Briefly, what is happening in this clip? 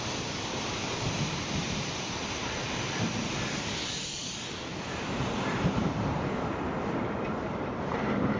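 LMS Stanier Black Five 4-6-0 steam locomotive moving slowly with a coach, steam hissing loudly from its front end.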